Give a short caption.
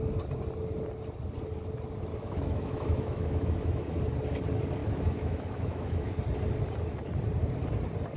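Tokyo Monorail train running, heard from inside the car: a steady low rumble of the rubber-tyred car travelling along its guideway beam.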